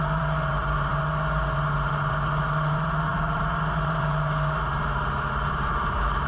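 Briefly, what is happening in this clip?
Kubota L5018 tractor's diesel engine running steadily as the tractor drives through dry corn, its pitch wavering slightly, with a few faint ticks.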